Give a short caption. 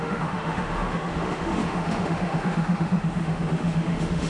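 Diesel multiple-unit railcars running steadily.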